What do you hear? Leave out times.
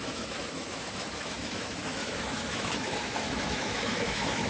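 Steady rush of flowing river water, growing gradually louder.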